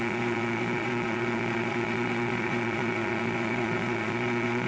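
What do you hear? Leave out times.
Steady electrical hum with several constant tones from an R1234yf A/C service machine as its refrigerant gas analyser starts up.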